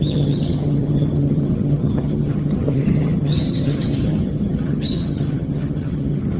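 A small bird calling in short, high, rising chirps, a few at a time with gaps between, over a steady low rumble.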